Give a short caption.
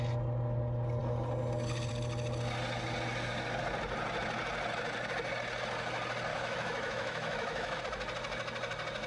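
Drill press running a hole saw through a metal cross-member plate, with cutting oil sprayed on.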